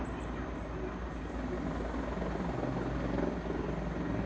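Helicopter's rotor beating in a steady low chop as it comes in to land.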